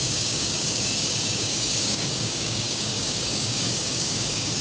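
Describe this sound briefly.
Steady rush of flowing river water, an even hiss.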